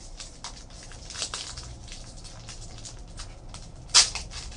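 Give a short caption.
Foil trading-card pack, a Panini Titanium hockey pack, being handled and torn open: crinkling and crackling of the wrapper.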